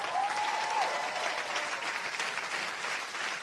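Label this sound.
applause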